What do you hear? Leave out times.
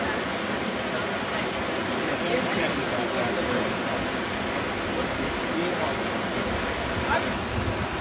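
Steady rush of a fast mountain river's whitewater rapids.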